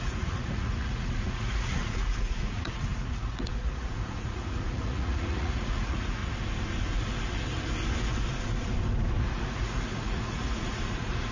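Inside a car's cabin while driving on a wet road: a steady hiss of tyres on the wet surface with the car's running noise low underneath. Two sharp clicks about two and a half and three and a half seconds in.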